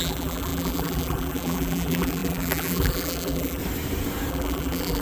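The Tadano ATF 100G-4 mobile crane's diesel engine running steadily at a low hum, with a few faint knocks about three seconds in.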